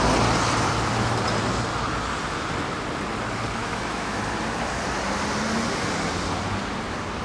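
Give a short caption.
Steady road traffic on wet streets.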